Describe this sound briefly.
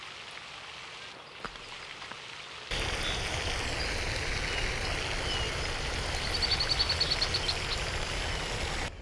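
Steady outdoor hiss like spraying or falling water.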